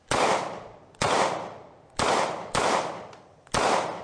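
Five shots from a 9mm semi-automatic pistol fired at an uneven pace, each crack trailing off in a short echo.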